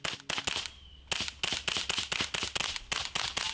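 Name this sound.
suppressed rifle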